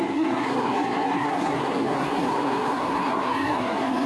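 A field of race trucks running on a short-track oval: a steady, blended engine drone from several trucks at once, wavering slightly in pitch as they circulate.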